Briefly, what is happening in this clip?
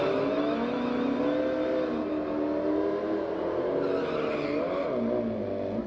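Dodge Challenger SRT Hellcat's supercharged V8 doing a burnout, the engine note wavering up and down as the rear tyres spin.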